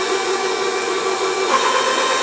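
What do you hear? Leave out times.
KitchenAid Professional 620 stand mixer running, its flat beater mixing flour into a butter cookie dough.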